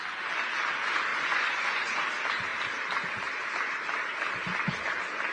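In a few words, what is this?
audience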